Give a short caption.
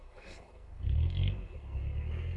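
Jeep Cherokee's engine running under load as it pulls through deep snow, its pitch rising and falling slowly.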